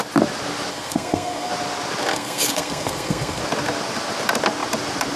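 Cordless drill/driver running briefly about a second in while screws are fitted to a plastic rooftop RV air-conditioner shroud, with scattered light clicks and taps from handling the screws, drill and cover.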